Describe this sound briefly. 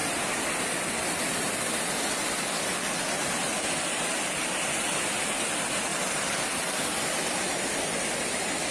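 Steady rushing of water from a waterfall, an even, unbroken noise, with a steady high-pitched hiss above it.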